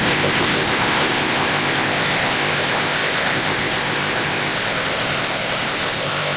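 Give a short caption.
North American T-28C Trojan's Wright R-1820 radial engine and propeller droning steadily in flight, heard loud from inside the cockpit.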